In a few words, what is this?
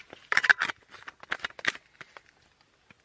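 pouring water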